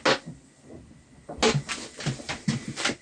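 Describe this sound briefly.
Irregular knocks and thumps of someone moving about a small wooden cabin.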